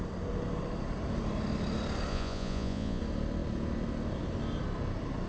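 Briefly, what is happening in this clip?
Motorcycle riding through city traffic, with heavy wind rush on the microphone over the engine and surrounding traffic.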